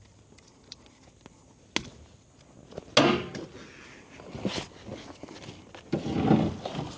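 A few sharp knocks, a loud bang about two and a half seconds in, then scraping and shuffling: a caught alligator being hauled and shifted about in a boat.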